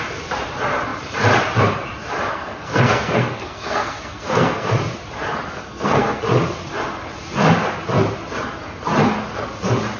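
Tie-down rope swishing and rubbing as it is pulled through loop after loop while being worked into a chain sinnet, in a rough rhythm of about one pull every second and a half.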